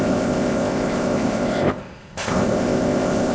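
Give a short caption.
Badger 200 airbrush spraying paint, a steady hiss of air with the hum of its compressor.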